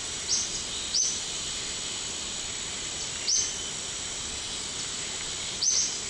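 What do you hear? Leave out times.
Outdoor forest ambience: a steady high insect drone.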